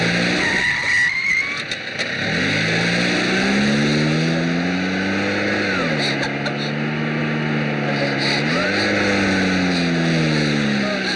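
A van's engine running hard at high revs, its pitch dropping about five and a half seconds in and climbing again about three seconds later, then fading near the end, over a steady hiss.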